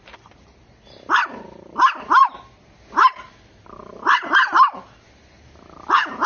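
A small black-and-tan pinscher barking: about ten high-pitched barks in quick runs of one to three, with short pauses between the runs.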